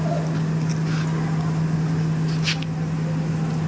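Steady low machine hum holding one pitch, with a short sharp click about two-thirds of the way through.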